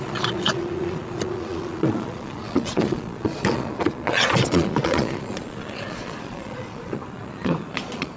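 A run of sharp clicks and knocks around a car, as of a door and fittings being handled, after a steady hum stops about one and a half seconds in.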